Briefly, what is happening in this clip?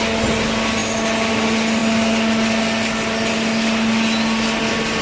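Horizontal hydraulic cardboard baler running: a steady machine hum with a few held tones over a dense hiss.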